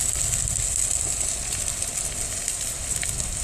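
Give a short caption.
Eggs and ham sizzling in a small frying pan held over a wood-burning camp stove.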